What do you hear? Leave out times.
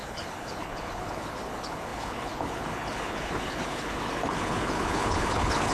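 Škoda Fabia Combi driving along and approaching, its engine note and tyre noise growing louder as it nears. This happens in three takes.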